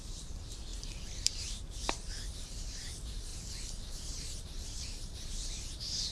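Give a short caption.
Hands rubbing and stroking skin close to the microphone: a run of soft, irregular swishing strokes.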